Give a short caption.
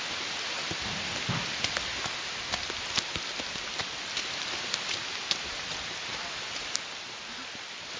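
Steady rain falling, a dense even hiss with scattered sharp ticks of single drops striking close by.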